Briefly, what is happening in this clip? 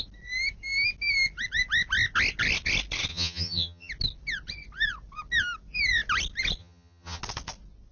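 White-rumped shama (murai batu) singing continuously: loud, varied whistled phrases of rising and falling notes and rapid slurred trills, mixed with sharp clicks, over a steady low hum.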